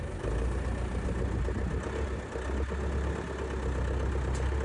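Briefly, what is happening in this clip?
Forklift engine running steadily.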